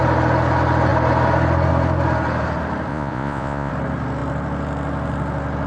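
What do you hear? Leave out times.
A hydraulic crane's engine and pump running steadily under load while it hoists a man.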